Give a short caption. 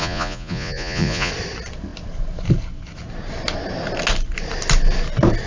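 Trading card packs being handled and opened with gloved hands: scattered small clicks and crinkles of the foil pack wrappers and cards.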